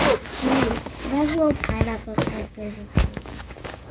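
Silicone pop-it fidget toy being handled and slid over paper, with a short rustling scrape at the start, then one sharp click about three seconds in.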